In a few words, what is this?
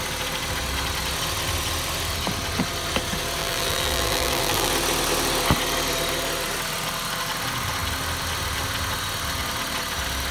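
car engine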